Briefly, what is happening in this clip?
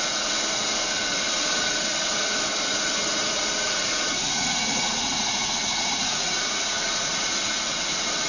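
Small CNC lathe taking heavy roughing cuts in a 2011 aluminium blank, spindle motor running steadily under load.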